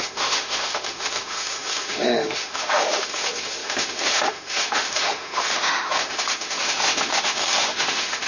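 Aluminum foil and a cut plastic bottle being handled and pressed together, crinkling and crackling with irregular sharp clicks throughout, as the foil is pushed back into the bottle.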